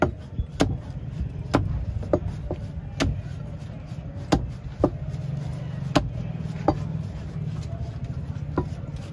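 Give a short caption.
Cleaver chopping fish on a wooden chopping block.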